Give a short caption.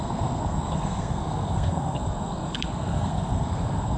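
Outdoor ambience.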